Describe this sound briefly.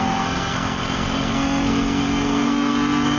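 Sports-prototype race car's engine heard from the cockpit under hard acceleration. Its pitch climbs and drops abruptly at each upshift several times.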